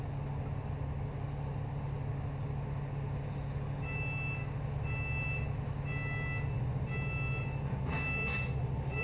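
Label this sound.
bus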